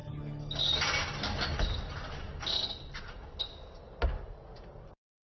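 A basketball being played at an outdoor hoop, heard through a video call's screen share: busy rattling background noise with a few knocks and one sharp bang of the ball a little after three and a half seconds in. The sound cuts off suddenly about four and a half seconds in.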